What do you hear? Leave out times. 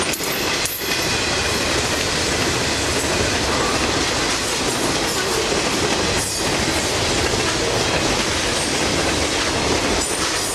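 Long container and mixed freight train rolling steadily past, its steel wheels clicking over the rail joints.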